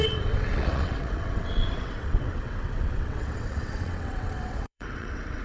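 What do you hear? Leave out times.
Motorcycle riding through town traffic, with a steady rumble of engine and wind.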